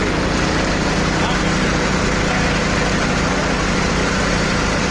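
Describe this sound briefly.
Heavy work vehicles' engines idling steadily, a constant low hum.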